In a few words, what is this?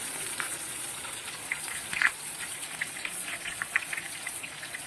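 frying onions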